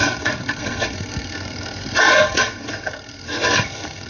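Half-cooked besan sev strands being turned over by hand in a mesh air-fryer basket: soft rustling and scraping, with louder scrapes about two seconds in and again near the end.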